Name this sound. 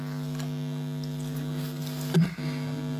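electrical hum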